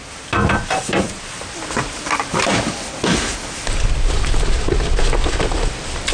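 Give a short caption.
A series of sharp clicks and knocks from gear being handled, some ringing briefly.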